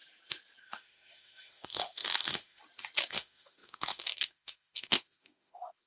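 Paper flashcards being drawn out of a small green pouch: rustling and scraping of card against the pouch, a brief hiss as the flap is opened, then a string of short, sharp scrapes.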